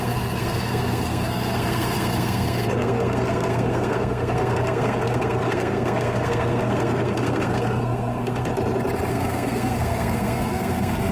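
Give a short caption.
Drill press running with its bit boring into a wooden chair leg.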